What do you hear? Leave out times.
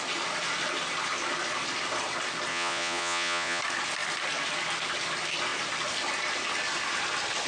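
Steady rushing water.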